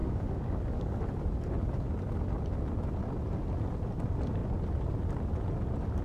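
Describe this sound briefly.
Log fire burning: a steady low rush with faint scattered crackles.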